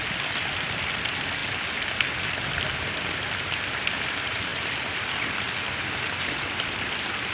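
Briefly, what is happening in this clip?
Heavy rain falling steadily on mud and standing water, a dense even hiss with a few sharp ticks of drops.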